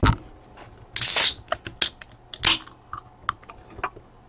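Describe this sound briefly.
A can of iced tea being handled and drunk from.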